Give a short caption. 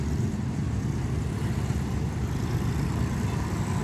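Heavy motorbike and scooter traffic rolling over a railway level crossing: many small engines running and pulling away together in a steady rumble.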